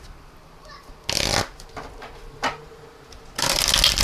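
Oracle card deck being handled and shuffled by hand: a short rustle of cards about a second in, a faint tap, then a quick burst of shuffling near the end.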